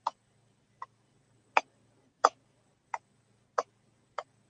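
Chef's knife slicing a chili on a wooden cutting board: seven short, sharp knocks of the blade on the board, evenly spaced about once every 0.7 seconds.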